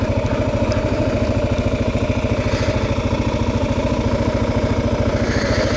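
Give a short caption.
2009 Kawasaki KLR650's single-cylinder engine running at low speed as the motorcycle rolls along, a steady, even, rapid pulse of firing strokes.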